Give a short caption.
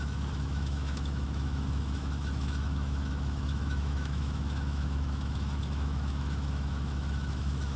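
Peanut threshing machine running steadily as harvested peanut vines are fed in: a constant low mechanical drone with a rushing noise over it, unchanging throughout.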